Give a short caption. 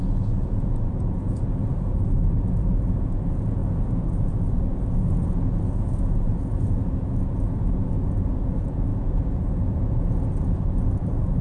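Steady low rumble of a car's tyres and engine at road speed, heard from inside the cabin.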